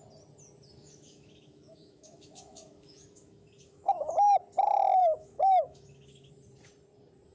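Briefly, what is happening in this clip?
Spotted dove cooing close up.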